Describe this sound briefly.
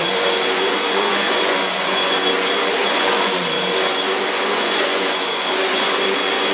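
Hoover WindTunnel 2 Rewind upright vacuum cleaner running steadily with a high whine as it is pushed over carpet.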